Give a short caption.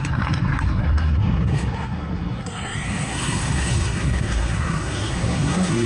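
Twin electric motors and propellers of an RC Twin Otter model airplane in flight.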